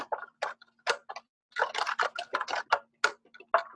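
Irregular run of small clicks and taps from a paintbrush being rinsed and knocked against a water cup, over a faint steady hum.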